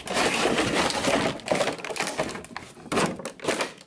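Cardboard toy box and clear plastic packaging tray being opened and handled: steady crinkling and crackling of plastic with many small clicks, pausing briefly near the end.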